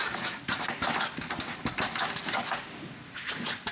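Marker pen writing on flip-chart paper: a faint, quick run of short strokes, with a brief pause about three seconds in.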